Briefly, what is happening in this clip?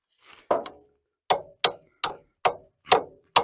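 Metal tools clinking and knocking on a bulldozer's hydraulic cylinder as its rod end is worked free.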